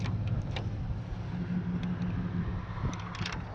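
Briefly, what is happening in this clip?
Pickup truck engine idling with a steady low hum, with scattered knocks and clicks over it.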